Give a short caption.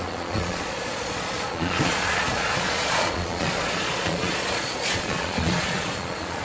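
Bosch BGS21X320 bagless canister vacuum cleaner running, a steady rush of air with a faint high whine, the hose sucking along a door frame and wall. The suction noise swells and eases a few times as the hose end moves against the surfaces.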